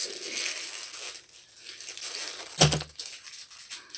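Small clear plastic bag crinkling as it is worked open by hand, with one sharp knock about three seconds in.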